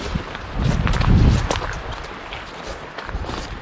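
Footsteps on wet, grassy ground, with a low rumble about a second in.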